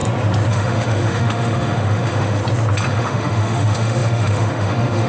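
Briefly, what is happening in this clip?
A metal spoon stirring in a cooking pan, clinking against it a few times.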